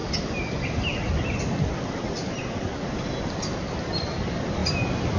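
Small forest songbirds giving scattered short chips and brief chirps, about half a dozen sharp high notes with a few lower twittering chirps between them, over a faint low background rumble.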